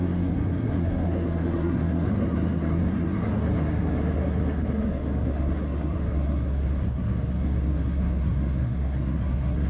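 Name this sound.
car engine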